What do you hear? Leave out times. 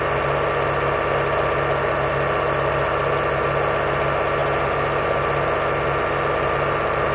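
8mm cine projector running steadily: a constant motor hum with the fast, even clatter of the film transport.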